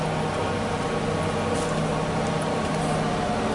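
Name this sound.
passenger coaches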